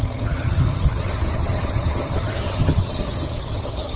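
Wind rumbling on the microphone of a camera carried on a moving bicycle, a steady hiss with two stronger low gusts, one near the start and one about three seconds in.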